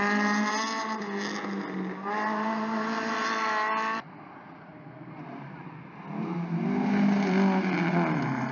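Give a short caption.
Rally cars' engines revving hard one after another, the pitch climbing and dropping with throttle and gear changes.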